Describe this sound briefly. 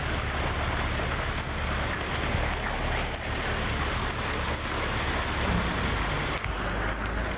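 Steady rain, an even hiss of falling drops with no distinct rhythm.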